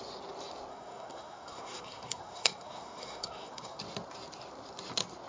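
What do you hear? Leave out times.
Kitchen knife cutting through the neck of a large carp on a wooden board: scattered crunching and cracking as the blade goes through scales and bone.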